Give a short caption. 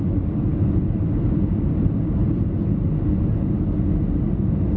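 Steady airliner cabin noise during final approach: engines and rushing airflow making an even, loud low rumble, unchanging throughout.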